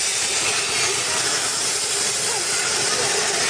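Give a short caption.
CNC plasma cutting torch cutting metal plate, a loud steady hiss of the plasma arc and gas jet with a constant tone underneath.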